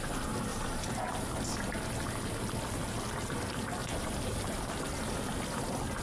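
Duck and potato curry boiling in a pan of watery gravy: a steady, soft bubbling with scattered small pops.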